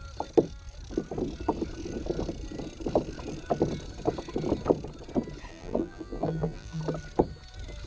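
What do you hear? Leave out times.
Small waves slapping against the hull of a Hobie Compass fishing kayak: many short, irregular knocks over a steady low rumble of wind and water.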